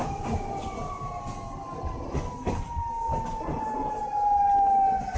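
Keio 1000 series train's VVVF inverter whine, heard from inside the car, falling steadily in pitch as the train slows, over wheels clicking on rail joints. The whine is loudest about four and a half seconds in.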